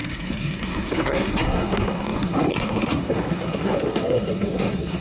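Mountain bike rolling down a steep dirt trail: a steady low rumble of tyres on dirt and leaves, with the bike rattling and knocking sharply several times over roots and rocks.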